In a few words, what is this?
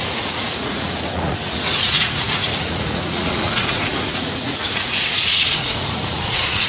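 spray gun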